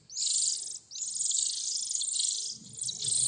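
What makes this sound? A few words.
nestling birds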